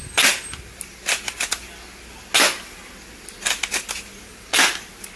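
ZM51 M24 bolt-action gel blaster firing: three loud, sharp snaps about two seconds apart, with lighter clicks of the bolt being worked between the shots.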